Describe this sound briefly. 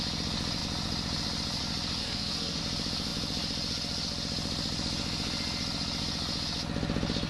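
Stationary single-cylinder diesel engine running steadily, belt-driving a circular saw blade that rips lengthwise through coconut-wood planks.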